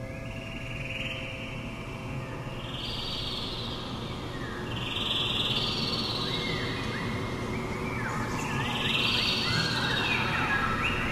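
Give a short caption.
Wind orchestra playing a quiet nature-effects passage.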